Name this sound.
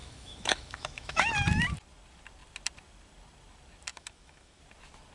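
cat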